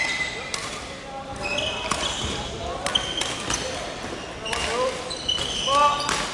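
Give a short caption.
Badminton doubles rally in a large echoing sports hall: repeated sharp racket strikes on the shuttlecock and short squeaks of court shoes on the wooden floor, over background voices.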